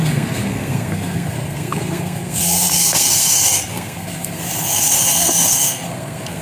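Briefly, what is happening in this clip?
Plastic squeeze bottle squirting fluid onto a tractor's bare engine block, sputtering.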